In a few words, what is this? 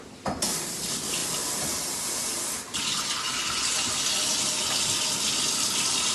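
water tap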